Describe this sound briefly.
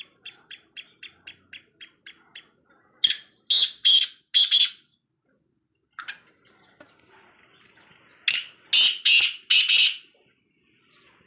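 Caged francolins (teetar) calling.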